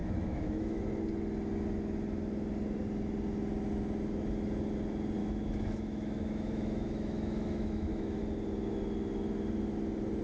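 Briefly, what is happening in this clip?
Twin-turbocharged 393 small-block V8 of a 1965 Ford Mustang, heard from inside the cabin, running steadily under way.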